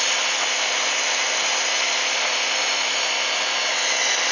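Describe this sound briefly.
Plasma cutter arc hissing steadily as it cuts the fire-door opening through a steel car wheel rim, stopping and starting again several times.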